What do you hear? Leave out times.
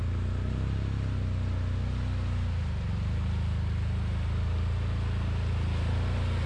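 Four-wheeler (ATV) engine running while riding.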